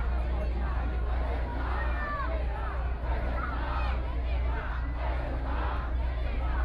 Tamsui District, New Taipei City - Tourists and protest
A lot of tourists, Protest crowd walking through
Please turn up the volume a little. Binaural recordings, Sony PCM D100+ Soundman OKM II